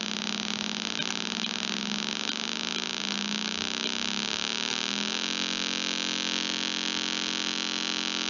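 Harsh buzzing square-wave tone from a small speaker driven by a 555 timer oscillator. Its pitch climbs as the potentiometer is turned, then holds steady from a little past halfway.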